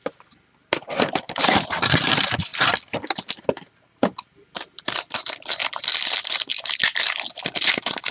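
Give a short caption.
Foil and plastic trading-card packaging being torn open and crinkled by hand, in three crackly spells.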